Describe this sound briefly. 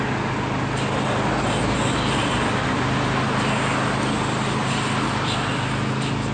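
City traffic noise over a steady low mechanical hum.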